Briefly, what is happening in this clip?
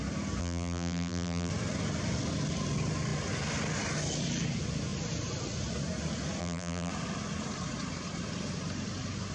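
Steady outdoor background noise with a low motor-like hum, such as a nearby vehicle running.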